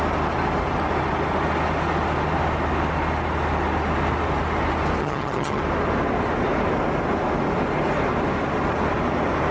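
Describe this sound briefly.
Steady cabin roar of an Airbus A330-200 in flight: engine and airflow noise with a strong low hum, unchanging throughout. A couple of faint clicks are heard late on.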